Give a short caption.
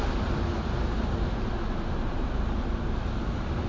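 Steady low engine rumble of the sightseeing ship Wonder Naruto under way, mixed with the constant rush of its wake and the churning tidal current around the hull.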